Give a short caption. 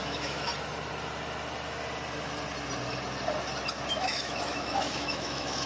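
Crawler bulldozer working, its diesel engine running steadily under load amid the clatter and squeal of its steel tracks and blade.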